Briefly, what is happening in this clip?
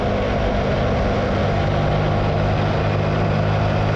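Archive AM60 125cc café racer's engine running while riding, its pitch stepping up and down a few times as the speed changes, with steady wind noise over it.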